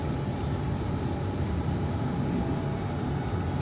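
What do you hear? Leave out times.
Aquarium water circulating in a running tank system: a steady rush of moving water with a faint even hum from the pumps.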